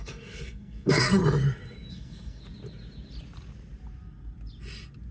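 A person coughing twice close to the microphone: a short cough, then a longer, louder one about a second later.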